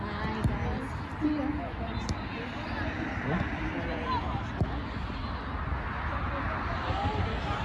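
Soccer-match sideline ambience: distant shouts and chatter from players and spectators over a steady outdoor background. A sharp thump about four and a half seconds in, the loudest sound, with a lighter knock under half a second in, as the ball is kicked.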